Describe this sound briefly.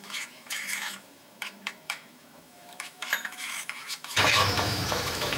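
A metal spoon stirs and scrapes a milk-powder mixture around a bowl, with quick scraping and clicking strokes.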